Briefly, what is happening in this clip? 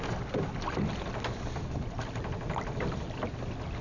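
Small boat drifting on open water: a low rumble of wind and water against the hull.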